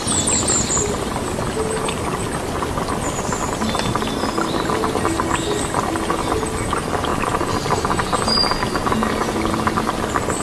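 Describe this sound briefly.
Water pouring and trickling steadily.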